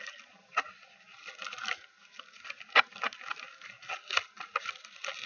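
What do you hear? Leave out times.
Clear plastic clamshell packaging of seasoned seaweed snack sheets crinkling and crackling as it is handled and pried open. The sound is an irregular run of sharp clicks and crackles.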